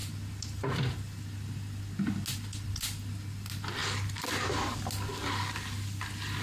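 Scattered sharp pops and ticks from a pan of hot sesame oil with mustard seeds, urad dal and chana dal frying in it, and a spatula stirring now and then, over a steady low hum.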